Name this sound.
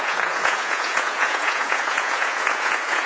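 audience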